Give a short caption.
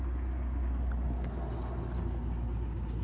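A car passing on the road, a steady rumble of engine and tyres that grows gradually louder.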